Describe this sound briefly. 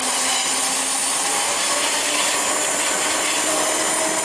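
Electric multiple-unit trains running on curved track.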